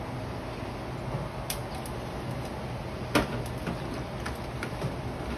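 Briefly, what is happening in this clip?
Small clicks and taps of fingers tossing squid rings in beaten egg in a plastic tub.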